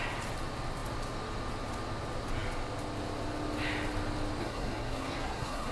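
Sound-art performance soundscape: a steady low rumbling drone, with a faint held tone from about two and a half to four and a half seconds in and soft hissy swells now and then above it.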